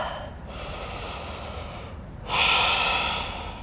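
A woman's deliberate, paced breathing, in through the nose and out through the mouth: one breath trailing off in the first half second, then another long breath of about a second starting about two and a half seconds in.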